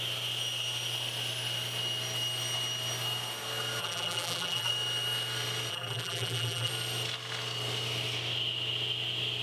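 Table saw running with a steady low hum and a high whine while cutting a strip off a birch plywood drawer back, the blade raised. The tone shifts about seven seconds in.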